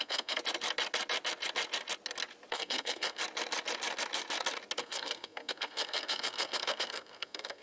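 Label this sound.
ratchet wrench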